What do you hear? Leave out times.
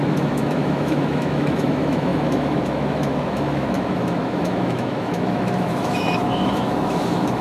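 Car driving at speed, heard from inside the cabin.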